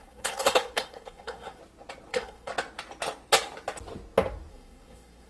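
Clicks and knocks of a plastic sink overflow inlet cover and its fittings against a stainless steel sink as it is lined up and pressed into place. About four seconds in they give way to a short low hum as a cordless drill driver starts on the cover's screw.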